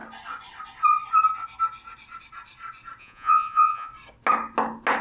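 Chalk writing on a chalkboard: a string of short, squeaky strokes for about four seconds, then three sharp taps of the chalk on the board near the end.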